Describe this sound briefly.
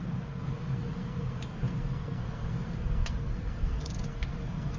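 Torque wrench clicking on bolts being tightened to 14 foot-pounds.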